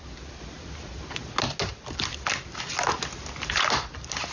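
Glossy translucent slime squished and pressed by hands. It is quiet at first, then comes about five crackly, popping squelches roughly a second apart, the last one the loudest.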